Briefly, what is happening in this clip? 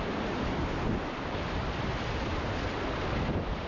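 Whitewater rapids rushing loudly around a kayak running class 3/4 water, with wind buffeting the camera microphone.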